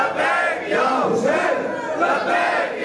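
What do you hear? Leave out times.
A crowd of men shouting together in unison, short loud calls repeated over and over in quick succession.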